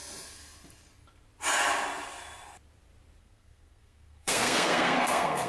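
A single shot from a sawn-off Baikal IZh-43 side-by-side 12-gauge shotgun with ported barrels, fired from the right barrel with a low-brass shell: a sudden very loud blast about two-thirds in that rings on in the range for a couple of seconds. About one and a half seconds in, a short breath.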